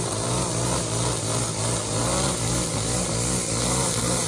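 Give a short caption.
Petrol string trimmer running at high revs as it cuts grass, the engine speed stepping up and down with the throttle.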